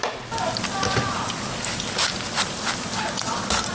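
Battered twigim deep-frying in a wok of hot oil: a steady sizzle broken by many sharp crackles and pops, the loudest near the start.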